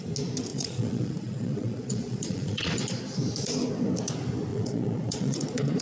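Typing on a computer keyboard: irregular key clicks, some in short quick runs, over a steady low hum.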